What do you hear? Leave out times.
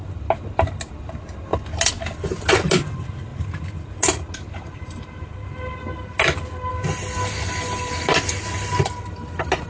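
Plastic bottles, a pump dispenser and toiletry containers handled and set down on a bathroom sink counter: scattered clicks, taps and knocks.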